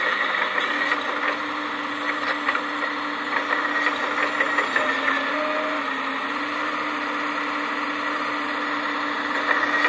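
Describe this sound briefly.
Electric hydraulic pump of a 1/14-scale RC Volvo excavator whining steadily, its pitch sagging briefly a few times as the hydraulics take load, with gravel scraping and clattering against the bucket.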